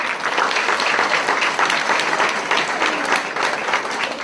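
Audience of parents and students applauding, a dense patter of many people clapping that tails off near the end.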